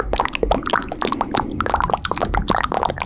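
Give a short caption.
Layered ASMR mouth sounds made right against a fluffy-covered microphone: a dense, continuous run of quick mouth clicks, several tracks overlapping.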